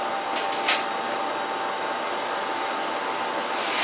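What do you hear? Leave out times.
Motor oil being poured slowly from a plastic quart bottle into a new hydraulic oil filter, mostly quiet.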